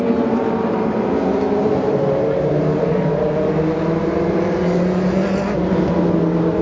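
A pack of dwarf race cars running together, several engine notes overlapping at once and slowly shifting in pitch.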